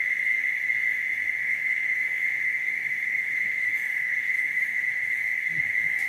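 Insects trilling in one steady, unbroken high-pitched drone.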